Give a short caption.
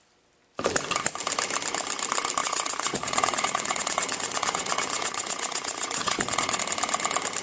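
A few clicks and knocks.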